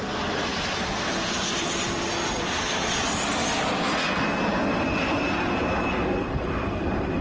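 White Knight Two's four Pratt & Whitney Canada PW308A turbofan engines running loud as the aircraft makes a low pass. A high jet whine drops to a lower pitch about four seconds in.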